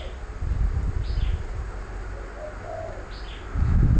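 Birds calling in the background: short, high, falling chirps every second or two, and a few short low calls, over a faint low rumble.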